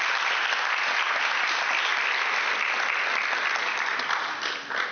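Audience applauding, thinning to a few last claps near the end.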